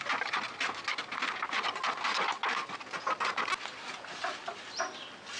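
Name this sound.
crinkling sheet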